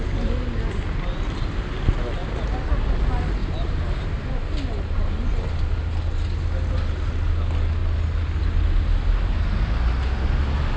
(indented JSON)
{
  "title": "cologne, krefelder strasse, ampelübergang",
  "date": "2008-08-28 08:47:00",
  "description": "ampelübergang am nachmittag, abbiegeverkehr ein sprintender huper\nsoundmap nrw: social ambiences/ listen to the people - in & outdoor nearfield recordings",
  "latitude": "50.95",
  "longitude": "6.95",
  "altitude": "53",
  "timezone": "Europe/Berlin"
}